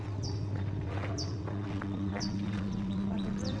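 A small bird repeating a short, high chirp that drops in pitch, about once a second, then quickening into a rapid run of chirps near the end, over a steady low hum.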